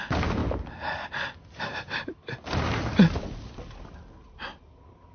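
A man's frightened gasps and sharp breaths: several short ones in quick succession, then a longer, louder one about two and a half seconds in, and a last brief one near the end.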